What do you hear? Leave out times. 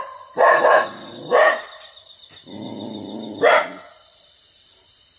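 Crickets and other autumn insects chirping steadily.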